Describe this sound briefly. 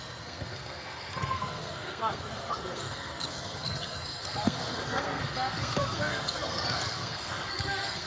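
A basketball bouncing on a hardwood gym floor during play, repeated short thuds over the indistinct voices of spectators, in a large echoing gym.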